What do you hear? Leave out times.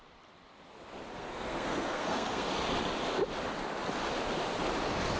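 Whitewater rapids rushing around an inflatable packraft as it is paddled through, a loud steady rush with wind buffeting the microphone.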